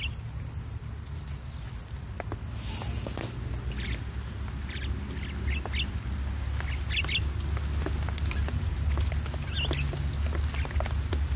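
Scattered short bird chirps and calls over a steady low rumble, with a few light clicks.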